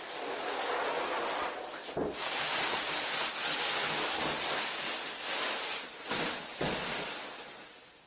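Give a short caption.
Bubble wrap and packing tape being pulled and crumpled off a wooden subwoofer box: continuous loud crinkling and rustling of plastic, with a few knocks as the box is handled.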